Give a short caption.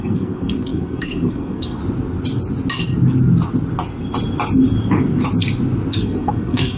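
Metal spoons clinking and scraping against a small metal bowl and a ceramic plate while people eat, in short irregular clicks over a steady low hum.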